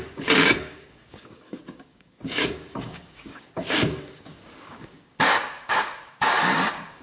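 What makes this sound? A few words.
tyre changer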